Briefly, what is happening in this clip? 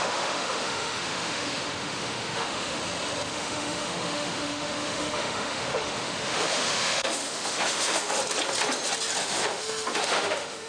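Hydraulic demolition crusher jaws on an excavator biting through reinforced concrete: repeated cracking, crunching and clattering of broken concrete and rubble over the steady hum and whine of the machine.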